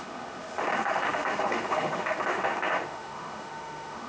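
Hookah water bubbling in the base as smoke is drawn through the hose: a rapid gurgling rattle that starts about a second in and stops after about two seconds.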